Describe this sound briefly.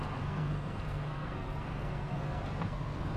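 Outboard motor running steadily at trolling speed, a low even hum, with the boat's wake rushing and splashing behind the transom.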